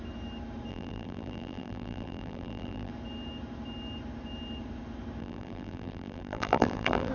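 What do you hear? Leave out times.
Steady hum of a Polar 76EM guillotine paper cutter's motor running.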